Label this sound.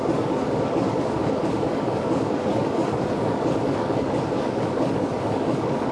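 train whistle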